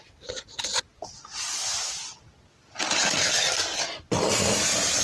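Handling noise from plastic Lego toy boats and a handheld camera being moved about: a few sharp clicks, then several short bursts of rustling, scraping hiss.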